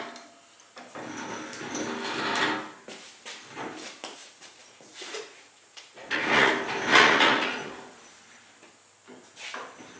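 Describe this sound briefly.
Workshop clatter: irregular knocks, clanks and scraping as a steel work bench fitted with new casters is handled and rolled across a concrete floor.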